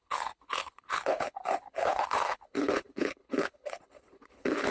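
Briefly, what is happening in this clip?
Charcoal lumps being bitten and chewed close to the microphone.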